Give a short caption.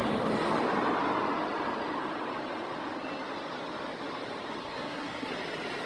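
Road traffic passing close by.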